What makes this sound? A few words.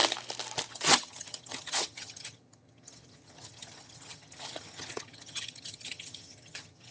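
packaging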